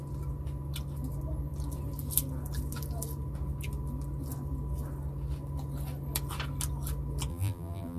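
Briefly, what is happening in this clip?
Close-miked chewing and biting of fried tilapia, with scattered sharp crunches and mouth clicks, over a steady low hum.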